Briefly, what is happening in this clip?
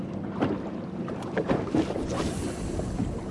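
Small wind-driven waves slapping irregularly against a bass boat's hull, several sharp splashes standing out, over wind and a steady low hum.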